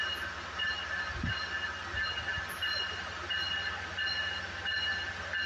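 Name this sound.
train bell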